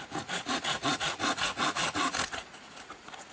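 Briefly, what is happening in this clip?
Hand saw cutting through green bamboo poles with quick back-and-forth strokes, in several bouts broken by short pauses.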